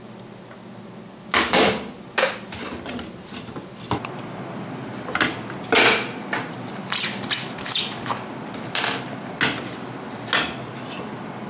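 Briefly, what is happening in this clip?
Thin wooden boards and a plastic wood-glue bottle being picked up and set down on a wooden tabletop.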